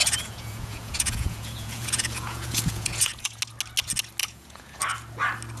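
Yorkshire terrier puppies yipping as they play: scattered short, high yips, then a quick run of about six sharp yaps a little past the middle.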